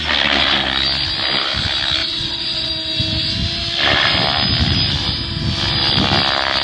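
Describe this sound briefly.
Electric RC helicopter in flight, its motor and rotors giving a whining hum that rises and falls in pitch and loudness as it moves and changes load.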